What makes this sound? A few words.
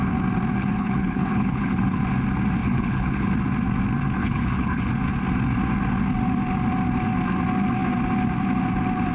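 boat engine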